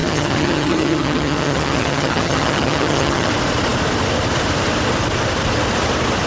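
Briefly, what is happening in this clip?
Steady wind and road noise on the microphone of a moving motor scooter in city traffic, with an engine hum that wavers up and down.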